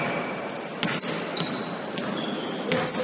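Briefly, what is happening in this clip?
Basketball game sounds on a gym court: a ball bouncing at irregular intervals, with short high sneaker squeaks on the floor.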